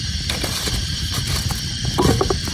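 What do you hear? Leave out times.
Steady high-pitched hiss with scattered light clicks and rustles.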